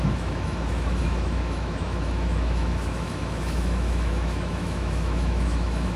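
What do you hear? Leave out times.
Running noise of a JR Shikoku 7200-series electric train heard from inside the carriage: a steady low rumble of wheels on rail with a faint hum.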